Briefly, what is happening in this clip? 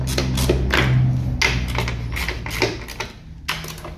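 Irregular clicking and clinking of hand tools and plastic and metal parts being handled in a car's engine bay.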